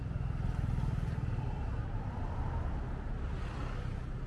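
Road traffic on a busy city street: vehicle engines running close by with a steady low rumble, loudest about a second in, as vehicles pass.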